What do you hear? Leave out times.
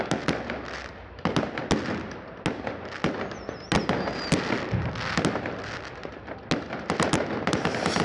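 Aerial fireworks shells bursting overhead in quick succession.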